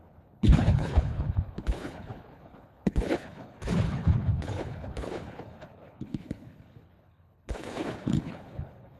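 Fireworks aerial shells bursting: a series of about eight sharp booms, each trailing off in a long rumbling echo, the loudest about half a second in, with a few small crackles around six seconds in.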